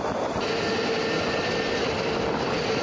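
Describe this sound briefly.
F-35A jet running on the ground: a steady rushing noise with a turbine whine held on several high tones.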